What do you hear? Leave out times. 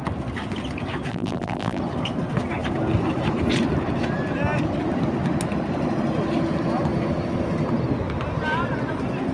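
Pickup basketball game on an outdoor concrete court: a ball bouncing with repeated sharp knocks and players' voices calling out, over a steady hum of road traffic.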